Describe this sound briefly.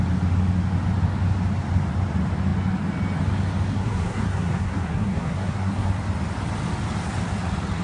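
Cars and pickup trucks driving past in a slow line of traffic: a steady low rumble of engines and tyres, with no siren.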